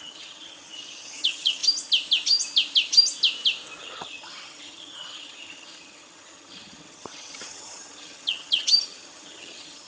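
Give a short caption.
A songbird singing in repeated phrases of rapid, high, sharp notes, each falling in pitch. There are three long bursts of about eight to ten notes and one short burst of two or three notes.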